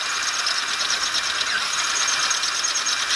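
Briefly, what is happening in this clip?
Cordless drill with a 1/4-inch bit drilling out the threads of the two license-plate bolt holes, making a high squeal.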